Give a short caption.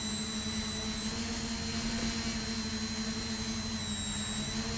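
Tricopter's electric motors and propellers whining steadily, the pitch shifting slightly up and down with throttle.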